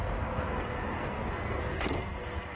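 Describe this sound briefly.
Steady low outdoor rumble with a few sharp knocks and clicks from handling.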